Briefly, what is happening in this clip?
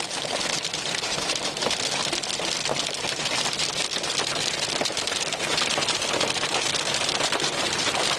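Hail pelting down: a dense, steady clatter of countless small hailstone impacts.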